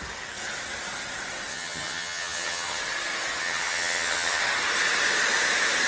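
Handheld hair dryer running steadily, a loud even rush of blown air as it dries hair, growing a little louder toward the end before cutting off abruptly.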